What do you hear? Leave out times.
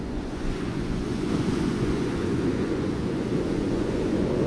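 Rough surf: waves breaking and washing up a sandy beach in a continuous rush.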